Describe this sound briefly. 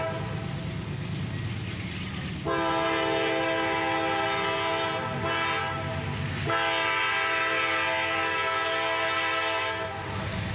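A CSX freight train's diesel locomotive sounds a series of about six long horn blasts while approaching and passing.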